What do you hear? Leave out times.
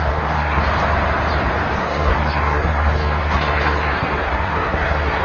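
Steady low rumble and hiss of outdoor background noise with no distinct event.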